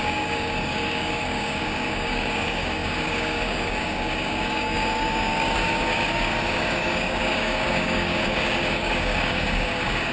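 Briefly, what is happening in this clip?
Can-Am Outlander 800 ATV's V-twin engine running at cruising speed, its pitch drifting slowly up and down, over a steady rush of wind on the helmet-mounted microphone.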